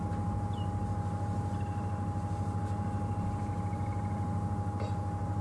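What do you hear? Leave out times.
Safari game-drive vehicle's engine idling, a steady low throb, with a steady thin high whine above it and a few faint high chirps.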